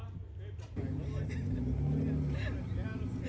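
Car engine running at low revs, getting louder about half a second in, with a brief rise and fall in pitch near the middle. Voices talk over it.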